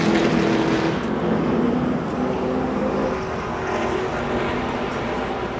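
NASCAR Cup cars' V8 engines running at low speed under caution, a steady drone with a few held engine tones that shift slightly in pitch.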